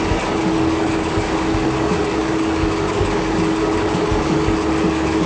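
Car-wash floor-mat brushing and vacuum machine running as a floor mat is fed into it and worked back and forth: a steady motor hum over a loud, even hiss.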